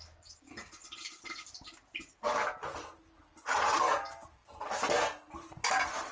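Stainless steel plates and bowls clinking and scraping as crisp fried besan sev is scooped and rustled by hand, in irregular bursts, loudest about four seconds in.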